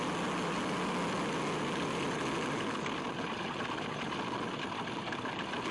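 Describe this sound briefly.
Onboard sound of a Tamiya Wild Willy 2 RC truck's electric motor and gears whining as it drives, the pitch rising and falling with the throttle over a steady noisy rush.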